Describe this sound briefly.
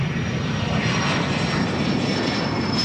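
Business jet at power on the runway.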